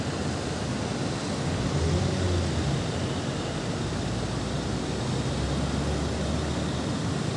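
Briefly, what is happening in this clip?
Steady low rumble of city traffic heard from high above the streets.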